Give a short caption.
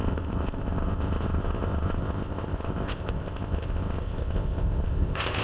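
Loud, distorted road and wind noise from a moving vehicle on a gravel road, heavy in the low rumble.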